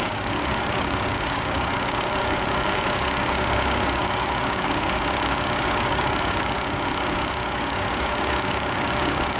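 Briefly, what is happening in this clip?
2009 BMW 5 Series inline-six idling at about 660 rpm with an intermittent misfire: a few times the idle stumbles as a failing cylinder 3 ignition coil drops out.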